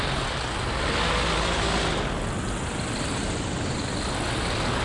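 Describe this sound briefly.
Paramotor engine and propeller running in flight, its pitch repeatedly rising and falling, under heavy wind noise on the helmet microphone.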